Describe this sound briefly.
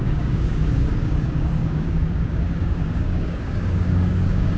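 City street traffic: motor vehicles running close by, with a steady low engine hum over the general road noise.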